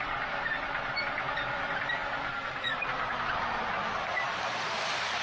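A tank creeping forward, its tracks clanking and squeaking over its running engine in a steady rattling noise scattered with short squeaks, heard through a doorbell camera's microphone.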